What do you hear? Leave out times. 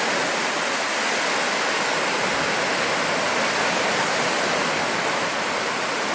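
Surf washing onto a sandy beach: a steady, even rush of small waves.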